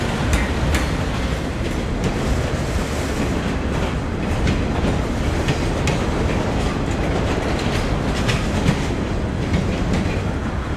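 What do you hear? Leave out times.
Autorack cars of a CSX freight train rolling past close by: a loud, steady rumble and rush of steel wheels on rail, with irregular clacks as wheels cross rail joints.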